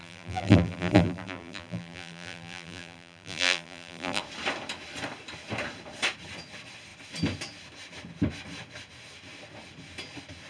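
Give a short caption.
A cloth buffing a freshly waxed stripped pine door by hand, in uneven rubbing strokes on the wood, with a few louder bumps and knocks against the door.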